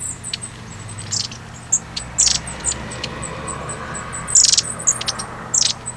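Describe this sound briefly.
Long-tailed tits calling: many short, very high-pitched notes, some in quick runs, over a steady low hum.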